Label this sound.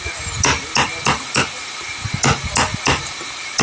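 hammer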